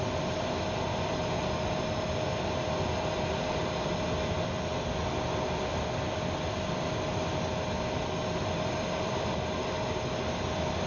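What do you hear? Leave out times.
Aero L-29 Delfin jet trainer's Motorlet M-701 turbojet running steadily in flight, heard inside the cockpit as a loud, even noise with a constant whine.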